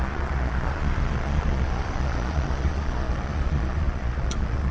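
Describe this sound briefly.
Wind rushing over the microphone of a bike-mounted action camera as it rides along, a steady low rumble, with cars passing on the road alongside.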